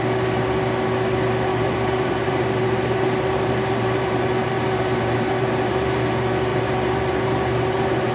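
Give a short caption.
Robinair A/C recovery and recharge machine's built-in vacuum pump running, a steady, unchanging hum with one strong constant tone, as it evacuates a car's air-conditioning system before the leak test and refrigerant charge.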